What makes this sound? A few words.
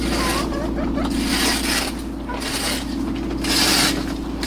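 rake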